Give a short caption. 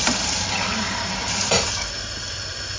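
Dough sticks deep-frying in hot oil in a pot, sizzling steadily with scattered pops and crackles. A few sharp clicks stand out.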